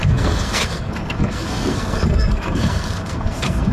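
Water lapping against the hull of an anchored fishing boat, with low wind rumble on the microphone and a few short, sharp clicks from handling the rod and catch.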